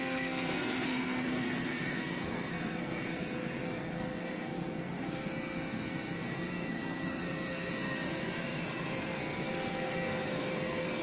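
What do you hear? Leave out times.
Radio-controlled scale model helicopter flying.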